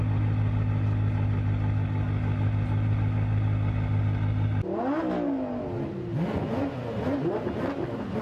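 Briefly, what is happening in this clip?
BMW M5 F10's twin-turbo V8 through a Meisterschaft aftermarket exhaust, held at a steady idle.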